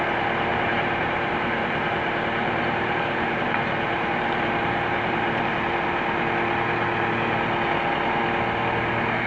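Truck engine idling steadily, with one short click about three and a half seconds in.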